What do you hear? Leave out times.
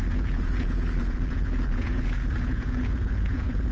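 Motorcycle engine running steadily under way, with a heavy low wind rumble on the bike-mounted microphone.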